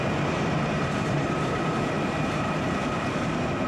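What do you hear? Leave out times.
Boeing 787-8 with Rolls-Royce Trent 1000 engines at takeoff thrust on its takeoff roll: a steady jet roar with a high, even whine, slowly growing louder.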